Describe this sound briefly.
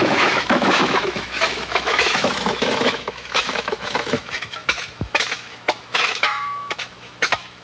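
Long-handled digging tools chopping and scraping into dry, stony soil.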